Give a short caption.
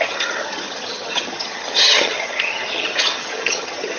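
Fingers mixing rice and vegetable curry on a steel plate: soft, wet squelching and small clicks.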